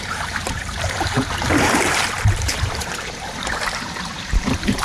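Pool water splashing and sloshing as children swim and move about in it, with a louder splash about two seconds in.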